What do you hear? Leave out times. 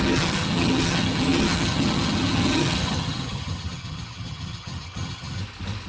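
1967 Triumph TR6's 650 cc parallel-twin engine running moments after being kick-started into life.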